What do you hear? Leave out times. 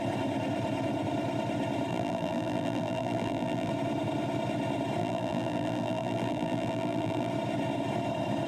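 The locomotive engine of a 7½-inch gauge ride-on miniature train runs steadily as the train travels along the track, with a fast, even pulsing and a steady hum.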